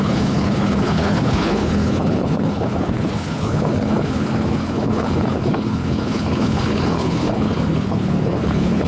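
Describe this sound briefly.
Motorcycle engine running at riding speed, its drone shifting a little in pitch with the throttle, under heavy wind noise on the microphone.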